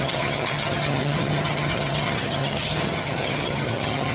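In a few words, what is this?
roller coaster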